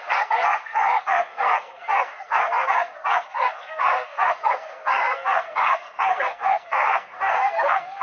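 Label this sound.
dog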